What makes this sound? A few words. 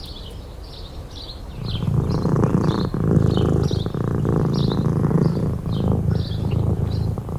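cat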